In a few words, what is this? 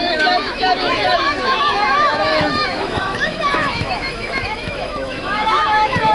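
children shouting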